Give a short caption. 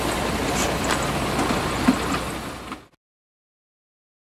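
Renault Clio learner car's engine running at low speed as it creeps through a manoeuvring course.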